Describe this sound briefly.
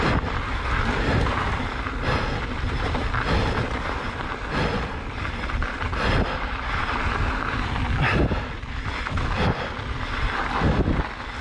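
Mountain bike riding down a gravel trail: wind buffeting the microphone and tyres rolling on dirt and gravel, with frequent irregular knocks and rattles as the bike jolts over bumps.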